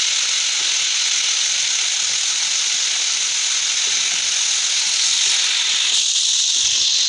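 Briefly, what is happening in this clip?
Goat liver pieces sizzling in ghee and green masala water on a tawa, a steady high hiss of frying.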